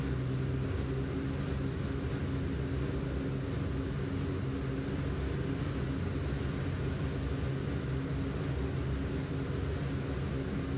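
Dual-action air bike's fan wheel spinning fast under an all-out sprint: a loud, steady rush of air with a low hum.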